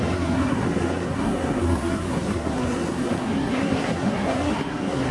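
Several small race cars' engines running together as a pack laps an indoor arena track, a loud, steady mechanical din echoing through the hall.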